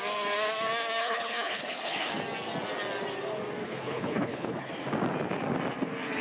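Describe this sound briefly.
MotoGP racing motorcycles' 1000 cc four-stroke engines passing at speed in three waves. In each wave the engine pitch rises and falls with the throttle and gear changes as the bikes go by.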